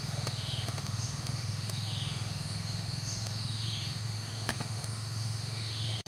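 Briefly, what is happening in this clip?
Outdoor nature ambience of a steady high insect trill.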